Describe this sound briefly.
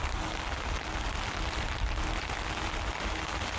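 Steady patter of rain, an even crackling hiss throughout.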